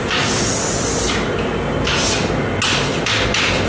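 Chalk writing on a blackboard: a longer scratchy stroke near the start, then several short strokes in quick succession.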